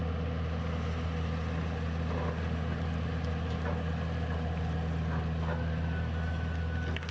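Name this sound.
excavator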